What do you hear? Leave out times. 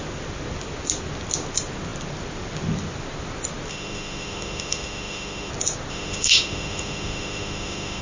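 Red silicone spatula working softened butter in a glass mixing bowl: irregular, sharp little clicks and taps as the spatula meets the glass and the butter, about fifteen in all.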